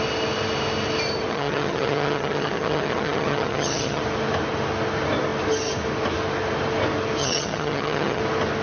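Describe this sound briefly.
A 2000 Mazak Multiplex twin-spindle CNC lathe running with its chuck spinning: a steady machine hum with one low held tone.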